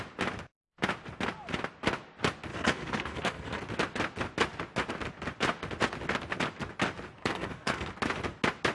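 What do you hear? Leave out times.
Long wooden poles pounded on a stage floor in a fast, tight rhythm by a percussion troupe, a stick-percussion routine.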